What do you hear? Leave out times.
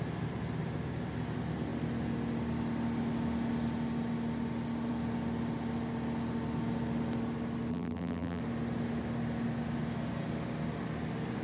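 Large Mitsubishi diesel engine of a Kohler generator set running steadily, a loud continuous drone with a steady hum.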